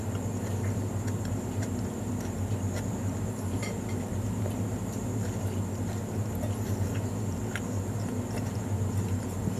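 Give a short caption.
Close-up chewing of a soft burger bun, with small wet mouth clicks scattered throughout, over a steady low electrical hum.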